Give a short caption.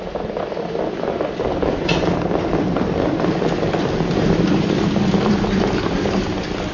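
A field of harness pacers pulling sulkies passes on the dirt track.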